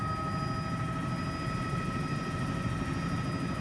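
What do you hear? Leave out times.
Bell 206 Jet Ranger helicopter heard from inside the cabin as it lifts off and climbs away: a steady, loud drone of Allison 250 turboshaft and rotor, with a high turbine whine over a deep low rumble.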